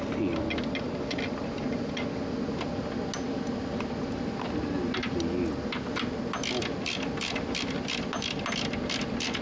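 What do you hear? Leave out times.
Hand socket ratchet clicking as a bolt is turned on the tractor's transaxle.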